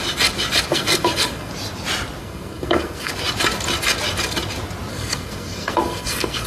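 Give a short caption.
Japanese shoulder plane (kiwa-ganna) shaving the shoulder of a wooden joint in runs of short, quick rasping strokes, with brief pauses between runs.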